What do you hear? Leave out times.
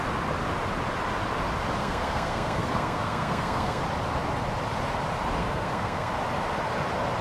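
Sea surf washing steadily over a rocky shore, mixed with wind on the microphone.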